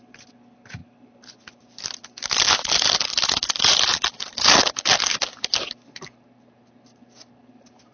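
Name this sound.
card pack wrapper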